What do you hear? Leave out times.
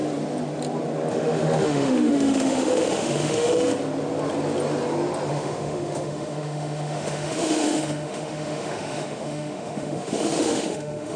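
Sewing machine stitching through denim.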